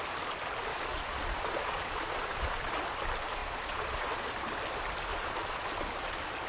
台東市東海濕地公園 - The sound of water
The sound of water, Zoom H6 M/S, Rode NT4